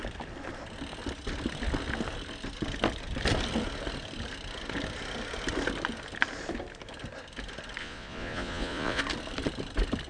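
Mountain bike riding over rough dirt trail: tyres rolling on dirt and rocks, with irregular knocks and rattles from the bike's chain and frame over the bumps.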